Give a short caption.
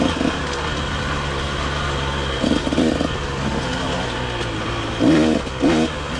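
Dirt bike engine under way.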